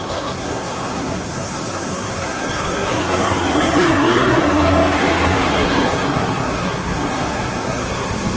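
Small Kawasaki KSR two-stroke single-cylinder engine running, its pitch rising and falling as the throttle is worked, loudest about four seconds in.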